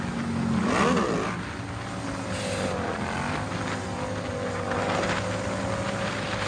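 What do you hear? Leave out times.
Motorcycle engines running at freeway speed.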